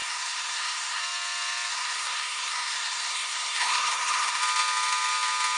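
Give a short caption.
Stick welder's arc buzzing steadily with a hissing crackle as a weld is run on the steel dump body.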